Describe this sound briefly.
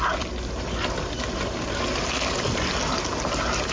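A black spatula stirring and scraping thick chicken karahi masala around a non-stick pan as it fries, with a low sizzle under a few short scrapes. The yogurt just added is being fried (bhuna) into the masala.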